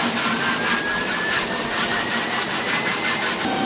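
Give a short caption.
Bell Boeing V-22 Osprey tiltrotor's two Rolls-Royce T406 turboshaft engines and proprotors running on the ground: a steady turbine whine over rotor noise, changing abruptly several times.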